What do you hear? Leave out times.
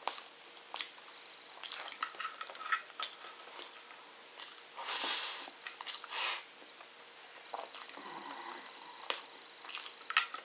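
A person chewing a mouthful of biryani rice and chicken close to the microphone: irregular wet chewing and lip-smacking clicks.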